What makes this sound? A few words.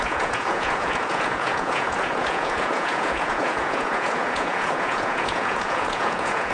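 crowd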